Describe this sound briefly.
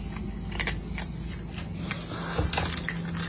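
Raccoons eating, with scattered short crunches and chewing clicks, over a steady high-pitched drone.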